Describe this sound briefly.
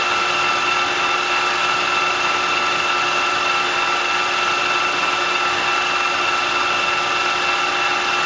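A click.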